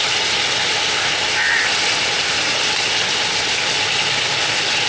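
Goat meat frying in ghee in a large steel pot, a steady sizzling hiss.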